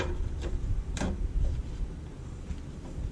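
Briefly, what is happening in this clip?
Hands working a rubber headlight trim ring into place around a Jeep TJ headlight.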